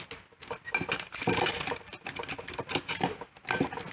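Irregular metal clinks, knocks and scrapes from locking pliers twisting a rusted, torch-heated part out of its sleeve in a tractor parking brake assembly. The louder clusters come about one and a half and three seconds in.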